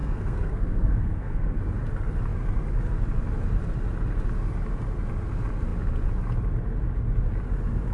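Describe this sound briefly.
Steady low rumble of a moving vehicle.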